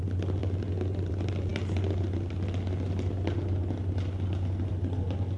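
Books toppling one after another in a long domino chain: a rapid, continuous clatter of small knocks, over a steady low hum.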